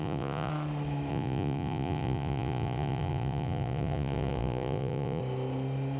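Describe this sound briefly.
Onboard sound of a racing sport bike's engine at light throttle, its pitch swinging slowly up and down, with a steady rush of wind on the microphone.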